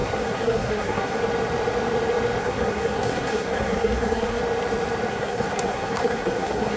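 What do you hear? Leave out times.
Steady low hum with faint higher tones.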